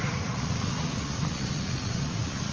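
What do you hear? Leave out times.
Steady low rumbling background noise outdoors with no distinct event in it.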